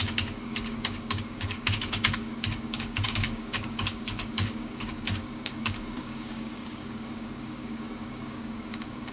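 Typing on a computer keyboard: a run of quick keystrokes that stops about six seconds in, over a steady low hum.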